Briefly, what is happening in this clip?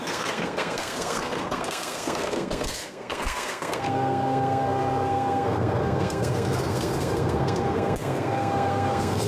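Metal workshop clatter: thin metal sheets and discs clanking and knocking against metal, with machinery running.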